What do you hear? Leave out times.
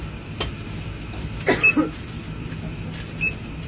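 Indoor background noise.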